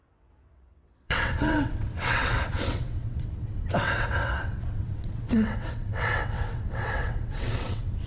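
A man's heavy, ragged breathing and gasps over a steady low hum, starting abruptly about a second in after near quiet.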